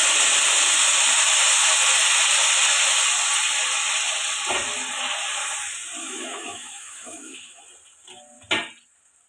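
Blended tomato and chilli paste sizzling in a little hot oil in a wok, loud at first and fading away over several seconds as it cooks. A few knocks of a spatula against the wok come in the second half.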